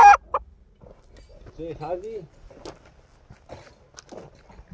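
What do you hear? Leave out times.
Roosting domestic hens clucking in a run of soft notes.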